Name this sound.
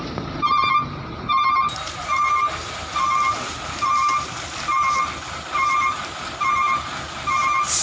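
reversing alarm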